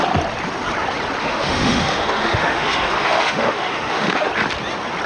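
Water sloshing and splashing as a crowded pod of hippos shifts about in a shallow river, with a few sharper splashes in the second half.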